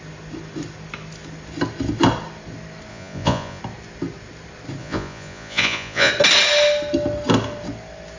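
Glass pot lid knocking and clinking against the rim of a steel cooking pot as it is pressed and shifted while its edge is sealed with wheat dough. There are scattered knocks, a louder cluster about six seconds in, and a brief ringing tone after it.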